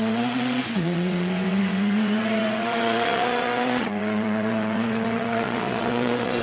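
Rally car engine accelerating hard, its pitch climbing and then dropping sharply twice, about a second in and about four seconds in, as it shifts up through the gears.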